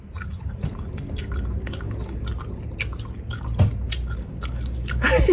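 Handling noise of a phone held close to its microphone: many small clicks, taps and rubs from fingers on the phone over a low rumble, growing louder toward the end.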